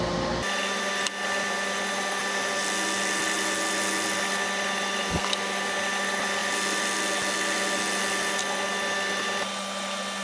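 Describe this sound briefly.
Drill press motor running steadily, with a Forstner bit boring wheel wells into hardwood blanks; stretches of hissing cutting noise come and go over the motor's hum.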